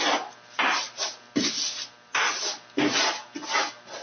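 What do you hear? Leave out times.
A hand rubbing and smoothing a sheet of wax paper pressed onto wet clear gesso on a canvas.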